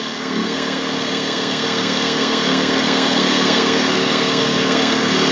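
Champion 73536i 2000-watt inverter generator running at a steady, even pitch on its first run, a quiet small-engine hum with a hiss over it.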